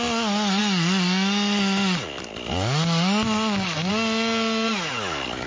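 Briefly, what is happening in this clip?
Stihl chainsaw cutting through a large tulip poplar trunk at full throttle, its pitch wavering slightly under load.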